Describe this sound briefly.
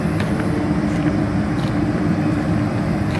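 Electric ducted fans of a radio-controlled Airbus A330 model airliner in flight, a faint whine whose pitch slides down and up as the throttle is worked, over a steady low rumble.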